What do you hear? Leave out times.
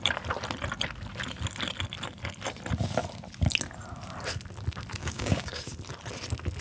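Close-miked wet eating sounds of someone gnawing and sucking the sticky, gelatinous meat and skin off a whole pork tail: a dense, irregular run of small wet clicks and smacks from the mouth.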